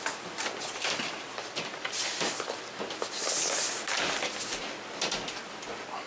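A vinyl LP being slid out of its sleeve and handled: light rustling and small clicks, with a longer swish near the middle.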